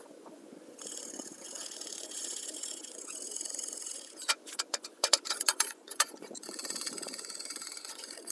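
Toothbrush bristles scrubbing the rusted, embossed metal surface of a money box with a scratchy, rasping brushing. A quick run of sharp clicks and taps comes about four and a half to five and a half seconds in and is the loudest sound.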